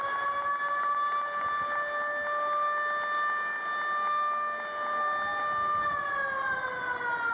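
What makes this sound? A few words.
siren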